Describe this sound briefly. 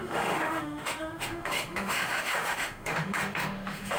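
A spatula scraping and stirring gram flour and chilli powder around a frying pan, a quick, continuous run of rasping scrapes against the pan. The flour is being roasted in a little oil until it smells fragrant.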